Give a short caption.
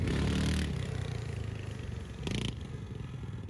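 Trailmaster Cheetah 300 EX go-kart's fuel-injected, water-cooled engine running as the kart is driven, revving up and easing off, with several abrupt breaks in the sound.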